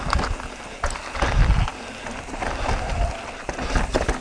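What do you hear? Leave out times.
Mountain bike riding over a rocky dirt and sandstone trail: tyres crunching on rock and grit.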